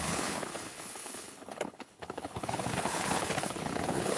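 Padded jacket and sleeping bag fabric rustling and crinkling as a person stretches in bed, with a brief lull about two seconds in.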